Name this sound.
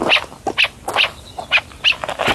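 chukar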